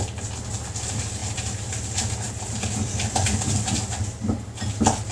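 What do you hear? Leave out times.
Wooden spoon stirring a stiff chocolate brownie paste in a glass bowl, giving irregular soft knocks and scrapes against the bowl, with a low steady hum underneath.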